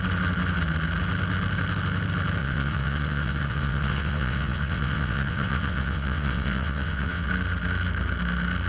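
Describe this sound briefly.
Quadcopter's electric motors and propellers running with a steady, loud buzz, picked up by the GoPro mounted on the drone itself; the pitch shifts slightly now and then as it manoeuvres.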